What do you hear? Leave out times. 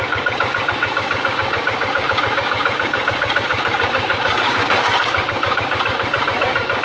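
Two-wheel hand tractor's single-cylinder diesel engine running steadily with an even, rapid putter.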